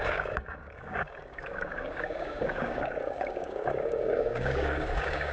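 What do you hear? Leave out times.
Sea water rushing and gurgling around a submerged GoPro housing as it moves through the water.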